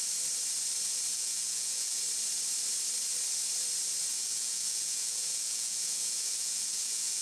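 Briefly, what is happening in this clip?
CNC nylon tube bending machine giving off a steady, loud hiss, with a faint steady hum underneath.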